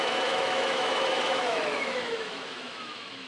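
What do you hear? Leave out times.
Two vacuum cleaner motors, an Electrolux UltraFlex and a Kirby G2000 Gsix, running together with a loud, steady whine while their hoses draw against each other through a short piece of pipe.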